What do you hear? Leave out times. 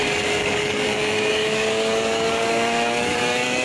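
Yamaha 750 two-stroke racing motorcycle engine heard from on board at speed. It revs up in pitch through the gears and drops sharply at each gear change, easing off and falling in pitch into the corners, over steady wind rush.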